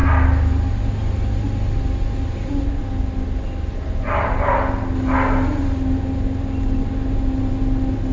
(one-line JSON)
{"title": "Salos, Lithuania, in the tube (amplified)", "date": "2018-09-09 17:35:00", "description": "some tube for rain water on the ground. small microphones in it. amplified silence.", "latitude": "55.81", "longitude": "25.37", "altitude": "102", "timezone": "Europe/Vilnius"}